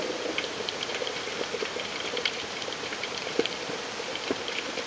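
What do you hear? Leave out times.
Underwater ambience picked up through a camera housing: a steady crackle of many faint, irregular clicks and pops over a faint low hum.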